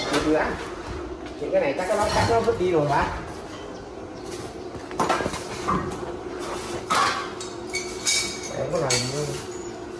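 Several sharp metallic clanks and clinks as scrap sheets and a steel bar are handled and set down on a pile. Some clanks ring briefly. They come from about four and a half seconds in, with the loudest about two seconds later.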